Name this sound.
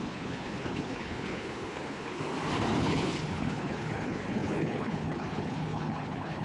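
ocean waves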